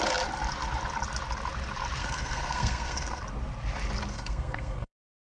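Okra seeds poured from a seed packet into a plastic jar of lukewarm water: a short burst of pattering and splashing at the start, then a steady low hiss with a few light clicks. The sound drops out to silence for a moment about four and a half seconds in.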